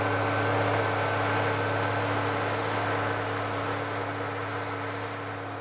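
Ford 9700 tractor's diesel engine running steadily under load while pulling a five-bottom moldboard plow through sod. The hum slowly fades as the tractor moves away.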